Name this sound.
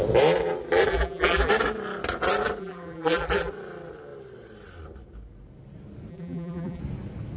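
car engine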